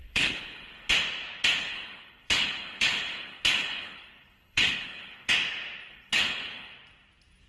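Nine pistol shots in about six seconds at an uneven pace, each with a long echoing tail off the concrete walls of an indoor range.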